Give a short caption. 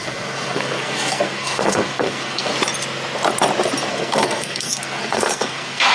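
Bubble wrap crinkling and loose steel parts of a two-post car lift (arm-lock pins, anchor bolts) clinking together as they are unpacked by hand.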